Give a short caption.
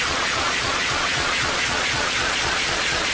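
Many character voices saying names all at once, layered into a loud, distorted, static-like cacophony with a fast low flutter throughout.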